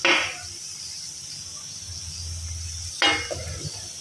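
A steel spoon clinks against the side of a kadai twice, each a short metallic knock with a brief ring, while bread gulab jamun balls fry in oil with a faint steady sizzle.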